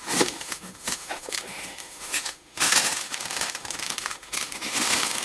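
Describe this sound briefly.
Packaging being pulled open and rustled off a nylon camera bag.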